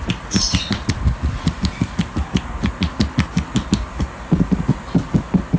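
Fingers and hands patting and tapping rapidly right at the microphone in a mock massage: soft thumps with a click on top, about five a second, getting louder near the end and stopping abruptly. A brief scratchy rustle about half a second in.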